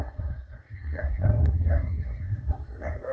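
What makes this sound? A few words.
frog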